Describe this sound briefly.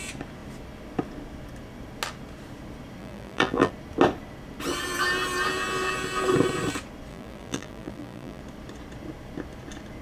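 Screwdriver working small screws out of an opened hard drive: scattered metal clicks and taps of the tool and screws.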